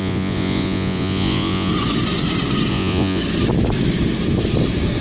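Steady low engine rumble of a street sweeper working the street, with a few low thumps from about three and a half seconds in.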